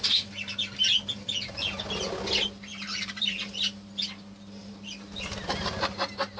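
Budgerigars chirping and chattering in quick runs of short notes, with two short rustling stretches about one and a half and five and a half seconds in.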